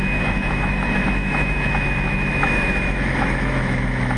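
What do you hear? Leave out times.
Toyota HJ61 Land Cruiser's turbo-diesel straight-six pulling hard under load, heard from inside the cab.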